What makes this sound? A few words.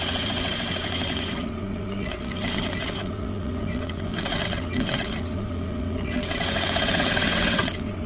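sewing machine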